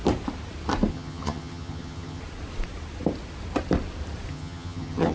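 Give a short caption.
Light taps and knocks on a carpeted cat scratching ramp with a wooden frame, several in quick pairs, as a cat swats at a feather boa toy pulled across it.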